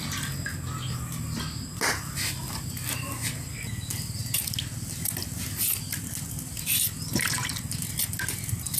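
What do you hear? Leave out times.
Hands splashing and rubbing small cucumbers and green onions in a stainless steel bowl of water: irregular drips, sloshes and small clicks.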